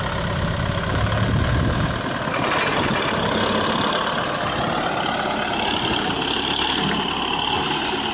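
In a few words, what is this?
tractor engine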